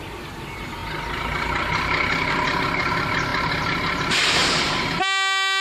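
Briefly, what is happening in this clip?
MaK 240B diesel locomotive drawing nearer, its engine growing louder.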